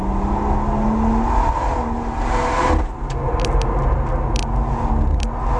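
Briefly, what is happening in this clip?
BMW M140i's tuned turbocharged 3.0-litre straight-six at full throttle on track, its note rising in steps through the up-shifts.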